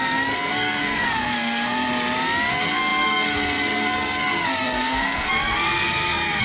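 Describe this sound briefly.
Electric deep-drop fishing reel winding in line under load.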